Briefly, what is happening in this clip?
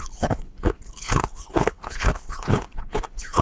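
Thin, hollow ice cubes being bitten and chewed close to a clip-on microphone.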